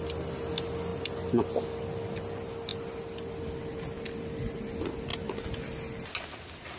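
Insects chirring steadily in the field grass, over a low steady hum that stops about five and a half seconds in. Scattered small clicks come from a fresh peanut pod being cracked open by hand, and there is a brief vocal murmur about a second in.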